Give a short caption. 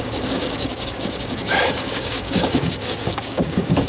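Hand sanding: sandpaper rubbed over a hard surface in rapid, irregular strokes, with a few stronger scrapes.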